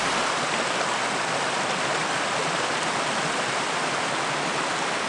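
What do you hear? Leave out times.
Steady, even rush of fast-flowing stream water, running freely rather than frozen over.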